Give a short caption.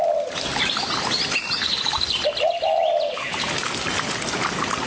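Birds chirping and calling.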